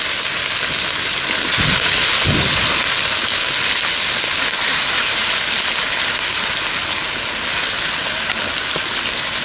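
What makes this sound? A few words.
frying food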